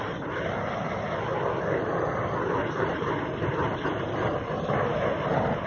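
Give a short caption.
Large propane torch running steadily on a hose from a propane tank, its flame giving a continuous rushing noise as it chars a barn-wood chair back.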